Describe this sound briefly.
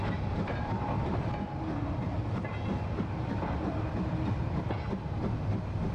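Steam-hauled goods train of hopper wagons and a brake van rolling slowly past. Its wheels clatter over the rail joints in a steady stream of clicks, with short thin tones now and then.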